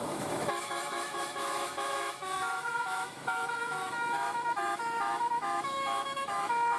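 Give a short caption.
A tour bus's telolet horn, a set of electrically switched air horns, playing a tune in quick jumping notes, with several tones sounding at once.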